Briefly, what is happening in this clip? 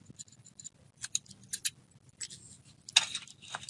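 Hand tools and rusty metal parts of a minibike being worked apart: irregular clicking, scraping and clinking in short clusters, with brief pauses between them.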